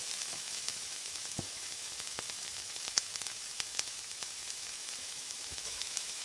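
Sliced peppers and meat sizzling in a hot pan: a steady frying hiss with scattered sharp pops and crackles.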